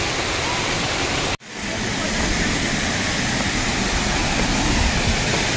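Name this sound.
waterfall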